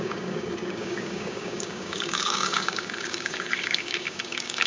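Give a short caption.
Water in an electric kettle rumbling near the boil, the rumble slowly fading.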